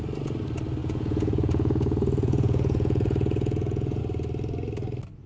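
A motor vehicle's engine running close by, swelling to its loudest one and a half to two and a half seconds in and then easing off, stopping abruptly near the end.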